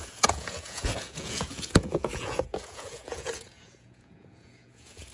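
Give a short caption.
Clear plastic packing wrap crinkling and crackling as it is handled and pulled out of a cardboard shipping box, in two spells with a quieter gap between them.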